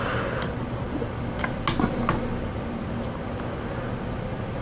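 About six faint computer mouse clicks in the first half, then quiet room tone.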